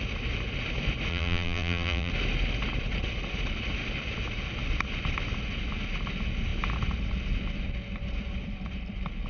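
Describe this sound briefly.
Wind and road rush at a camera on the hood of a Corvette at track speed, with the car's low running noise underneath.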